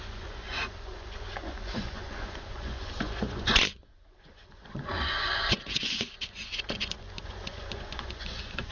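Irregular scraping and rubbing noises over a steady low rumble, with a loud short burst about three and a half seconds in, then a second of much quieter sound before the scratching resumes.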